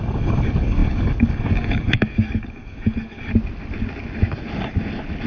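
Wind buffeting the camera microphone in a steady low rumble, with scattered handling knocks and one sharp click about two seconds in.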